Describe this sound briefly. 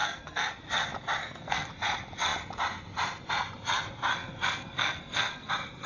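00 gauge model train running along its track.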